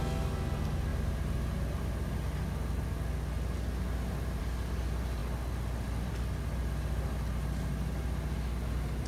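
Steady low engine drone of a passing vessel, with an even rushing hiss over it.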